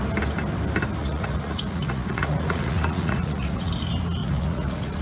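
Old engine oil trickling and dripping from the loosened oil filter mount of a Ford 1.6 L EcoBoost engine, with scattered light drip ticks over a steady low hum.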